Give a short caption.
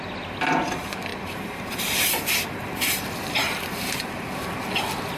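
A 3/4-inch ratchet and socket turning a 4-foot helical earth anchor into the ground by hand, the anchor now stiff enough to need the ratchet: scattered ratchet clicks, rubbing and metal clanks in uneven strokes.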